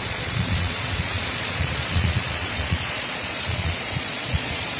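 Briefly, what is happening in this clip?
Mountain waterfall cascading down a rock face: a steady rushing hiss of falling water, with irregular low rumbles underneath.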